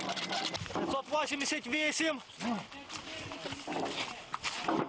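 Men's raised voices calling out over a dense background of noise and clatter as an artillery crew readies its howitzer to fire.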